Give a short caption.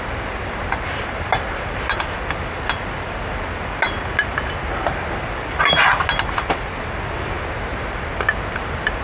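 A plastic rice paddle clinking and knocking against a small pot and a ceramic bowl as cooked rice is served.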